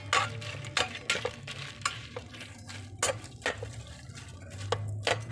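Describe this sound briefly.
Metal spatula stirring and scraping dried pasilla chiles in an aluminium pot, knocking against the pot's side in irregular sharp clinks. Under it the chiles sizzle faintly in hot oil.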